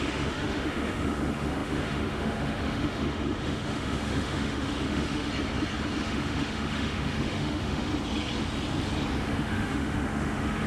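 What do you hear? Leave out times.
Boat engines running at low speed on the river.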